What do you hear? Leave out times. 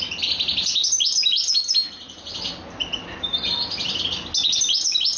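European goldfinch nestlings begging to be fed by the female.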